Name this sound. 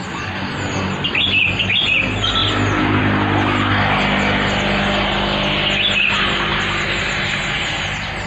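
birds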